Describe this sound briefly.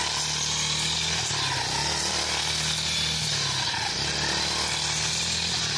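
Petrol brush cutter fitted with a fodder-gathering rake, running fast while it mows green fodder.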